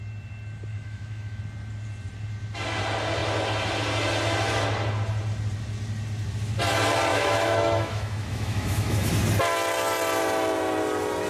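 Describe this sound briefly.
Diesel freight locomotives approach with a steady low engine drone and sound the horn in three blasts, the last the longest. As the engines pass, the drone drops away and the freight cars roll by with a continuous clickety-clack of steel wheels on the rails.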